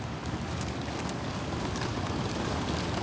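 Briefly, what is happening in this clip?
Outdoor city noise: a steady rushing hum like passing traffic that grows slowly louder, with a few faint ticks.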